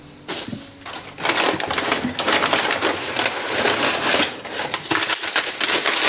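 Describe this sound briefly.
A thin clear plastic bag crinkling and crackling as a ceramic mug is pulled out of it by hand.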